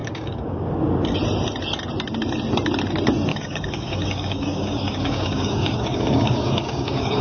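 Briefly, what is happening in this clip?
An aerosol can of clear spray paint hissing: a short burst.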